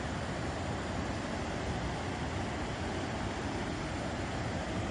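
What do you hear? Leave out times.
Whitewater river rapids rushing: a steady, dense wash of water noise that holds even throughout.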